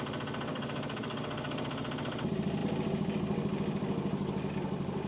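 Tractor engine running under load with a fast, even chug. About two and a half seconds in, the sound turns deeper and heavier.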